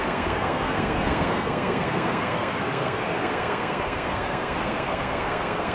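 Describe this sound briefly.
Ocean surf: waves breaking and washing up the shore in a continuous rush that swells and eases.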